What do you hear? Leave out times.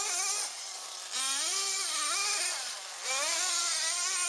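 Traxxas Jato 3.3 nitro RC truck's TRX 3.3 two-stroke glow engine running at high revs, its pitch rising and falling over and over as the throttle is worked, with a few short drops in level.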